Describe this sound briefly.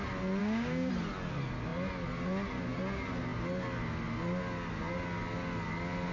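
Snowmobile engine running under throttle as the sled rides through snow, its pitch rising and falling again and again as the rider works the throttle, with a steady high whine underneath.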